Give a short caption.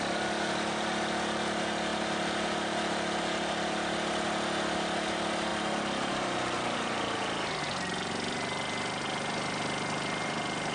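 Honda EU2000i inverter generator running with a flexible corrugated hose on its muffler outlet. The exhaust blowing through the hose makes a steady high whistle over the engine hum.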